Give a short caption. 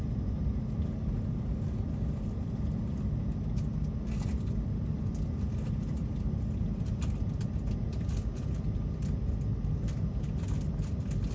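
Renfe Class S120 high-speed train running, a steady low rumble of running noise heard from inside the coach.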